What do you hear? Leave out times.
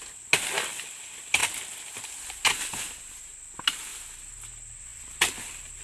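Steel dodos chisel on a wooden pole chopping into the frond bases of an oil palm, cutting the fronds off in pruning.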